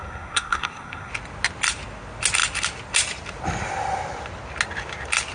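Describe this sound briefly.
Smith & Wesson .380 pistol being handled: an irregular series of sharp metallic clicks and clacks, about a dozen.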